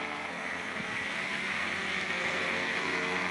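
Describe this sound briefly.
Large electric quadcopter's propellers and motors running with a loud, steady hum of several pitches as it lifts off and climbs.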